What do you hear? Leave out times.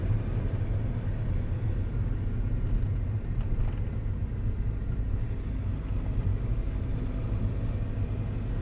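Minibus taxi engine and road noise heard from inside the cabin while driving. Steady running.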